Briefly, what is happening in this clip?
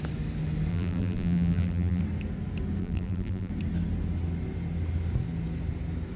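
A steady low motor drone, like an idling engine, whose pitch shifts slightly now and then, with a few faint ticks over it.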